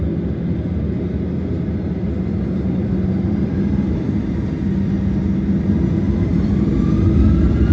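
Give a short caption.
Jet airliner's engines heard from inside the cabin.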